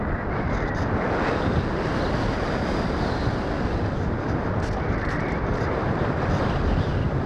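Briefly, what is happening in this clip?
Loud, steady rush of airflow buffeting the onboard camera's microphone on a Multiplex EasyGlider Pro RC glider in flight, with no motor tone standing out.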